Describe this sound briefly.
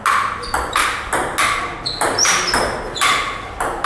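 Table tennis rallies.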